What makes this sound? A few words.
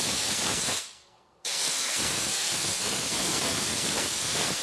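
air blow gun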